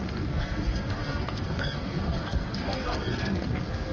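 Wind buffeting the microphone over water, with a few faint, short, high-pitched sounds scattered through it.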